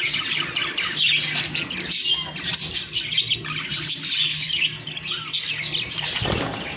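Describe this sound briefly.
Budgies (budgerigars) warbling and chattering without pause: a dense stream of quick, high chirps, trills and squawks, the warble typical of a male budgie. A few sharp clicks break through now and then.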